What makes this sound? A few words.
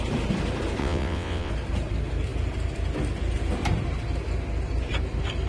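pump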